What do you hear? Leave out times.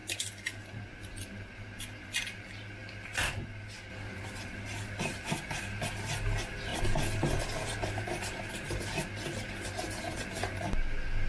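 Preparing batter in a stainless steel mixing bowl. Flour hisses faintly as it is poured from a glass jar.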